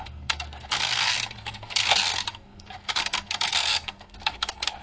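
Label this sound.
VHS cassette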